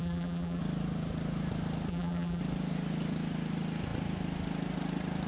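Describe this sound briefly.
An engine running steadily at an even pitch, a constant mechanical hum.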